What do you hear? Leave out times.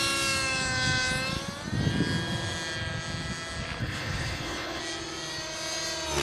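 Align T-Rex 600 Nitro radio-controlled helicopter in aerobatic flight: its two-stroke glow engine whines over a low rotor chop. The pitch swings up and down through the manoeuvres.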